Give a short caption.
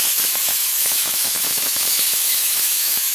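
Handheld angle grinder running with its disc grinding the rusted steel blade of a grub hoe: a loud, continuous, high-pitched grinding over the motor's steady whine.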